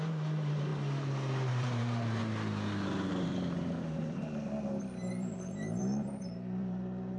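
A car driving past close by, its engine note falling steadily over about four seconds as it goes away. A quick dip and rise in revs follows, over a steady engine hum.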